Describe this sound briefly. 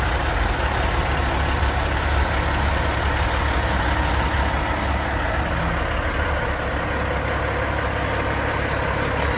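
Semi truck's diesel engine idling: a steady low rumble with no change in speed.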